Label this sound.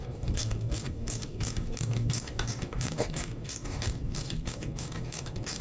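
ratchet wrench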